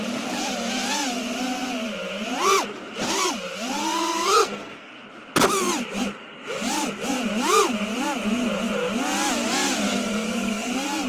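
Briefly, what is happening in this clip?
FPV freestyle quadcopter's brushless motors and propellers whining, the pitch swooping up and down again and again with the throttle, heard through the Caddx Walnut action camera's own microphone on the drone.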